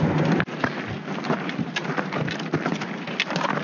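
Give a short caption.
Footsteps scuffing and crunching on a rocky trail, with clothing and gear rustling: an uneven run of small clicks and scrapes.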